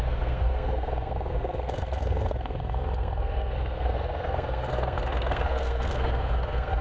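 A formation of Eurocopter EC120 Colibri helicopters flying past, with steady rotor chop and turbine noise.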